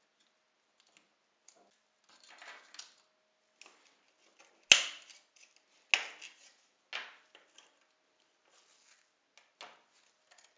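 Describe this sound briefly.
Small metal tools clicking, tapping and scraping on the metal and plastic parts of a diecast model car as it is taken apart, in scattered irregular clinks with a few short scrapes.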